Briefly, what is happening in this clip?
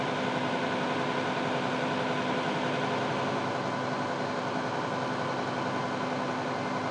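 Emergency vehicle engines idling steadily: a constant drone with a steady hum.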